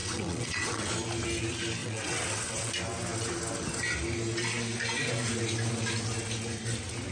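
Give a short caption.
Rice grains poured and swept over metal mandala offering plates by several people at once: a patter of grains with scattered sharp clinks of metal. A low steady drone of voices runs underneath.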